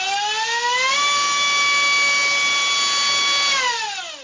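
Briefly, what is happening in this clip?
NTM PropDrive 3536 1800kV brushless outrunner motor driving a 5x5 propeller on a thrust stand.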